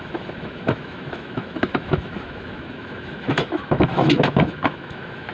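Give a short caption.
Irregular clicks and knocks of a stainless-steel electric kettle being handled and reassembled: plastic and metal parts fitted together and worked with a screwdriver.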